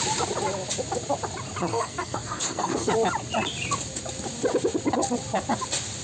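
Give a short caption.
A flock of chickens, roosters and hens, clucking almost without pause.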